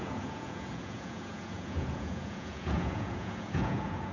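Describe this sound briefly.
Horizontal metal band sawing machine running, its blade cutting through a solid round steel bar under coolant, with a steady mechanical noise.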